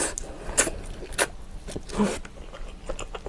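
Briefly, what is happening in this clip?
Close-miked eating sounds: biting and chewing pork meat pulled off the neck bone of a spicy pork bone soup.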